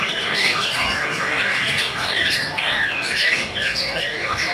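White-rumped shama singing a fast run of varied whistles and trills, overlapped by several other caged songbirds singing at once.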